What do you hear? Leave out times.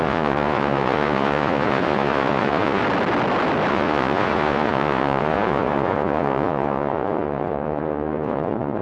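Race car heard from onboard at speed on a track: loud engine, wind and road noise, dense and steady.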